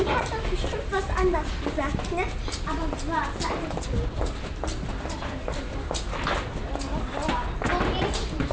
renovierungsarbeiten and en hausfassaden in den wohnblöcken, nachmittags
soundmap nrw:
social ambiences, topographic field recordings